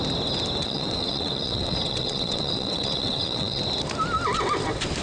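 Crickets chirring steadily, then, about three and a half seconds in, a horse gives a short, wavering whinny.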